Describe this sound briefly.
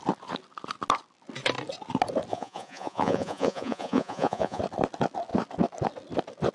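Chewing a mouthful of wet red slate: dense wet crunching and clicking mouth sounds, broken by a few brief pauses.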